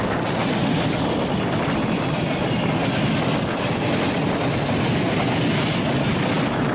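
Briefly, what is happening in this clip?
Freight train boxcars rolling past close by, their steel wheels clattering over the rail joints.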